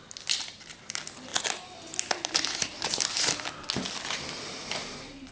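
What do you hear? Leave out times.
Topps Match Attax limited-edition card pack wrapper being torn open and crinkled by hand: a run of sharp, irregular crackles and rips.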